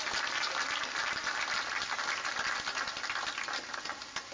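Audience applauding: dense clapping that thins out and dies away near the end.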